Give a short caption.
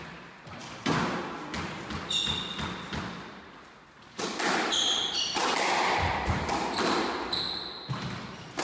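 Squash ball hit back and forth on a glass-backed court.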